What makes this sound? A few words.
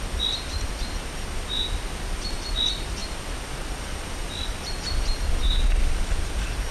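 bird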